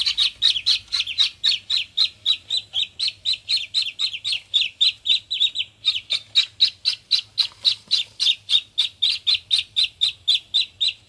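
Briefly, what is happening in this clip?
Several ducklings peeping non-stop in a rapid string of short, high cheeps.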